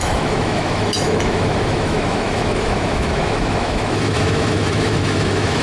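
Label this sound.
ladle and pot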